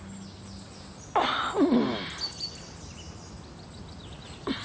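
Forest ambience with faint bird chirps. About one and a half seconds in, a man lets out one loud wordless vocal sound whose pitch falls away, and a shorter one follows near the end.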